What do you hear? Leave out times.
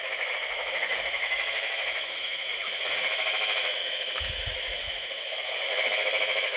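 Night chorus of frogs and insects.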